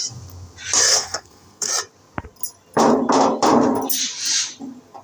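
Metal spatula scraping and knocking against a steel cooking pan and serving bowl in a series of separate strokes, as fried beans and potato are served out.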